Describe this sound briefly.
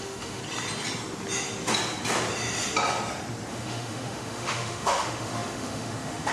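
Plates, bowls and cutlery clinking and knocking at a buffet: a run of irregular sharp clinks.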